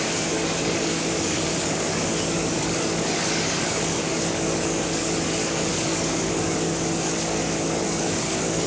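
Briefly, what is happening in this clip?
Steady hum of running industrial machinery, made of several steady tones.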